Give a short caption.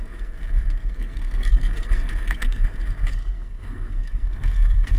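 Giant Glory downhill mountain bike rattling and crunching over a rocky dirt trail at speed, with a heavy low wind rumble on the helmet camera's microphone. Sharp knocks from hits come and go.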